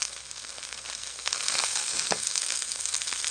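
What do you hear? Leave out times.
Elk steak searing in hot oil in a pan: a steady sizzle with a few sharp pops.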